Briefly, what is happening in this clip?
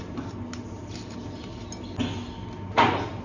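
Kitchenware clinking and knocking while breakfast is made: scattered light clinks.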